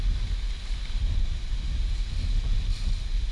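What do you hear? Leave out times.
Wind buffeting a head-mounted camera's microphone: an uneven low rumble.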